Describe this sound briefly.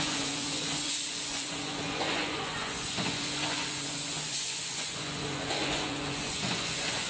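Automatic rotary premade-pouch packaging machine running, with a steady hiss and a low hum that drops out now and then.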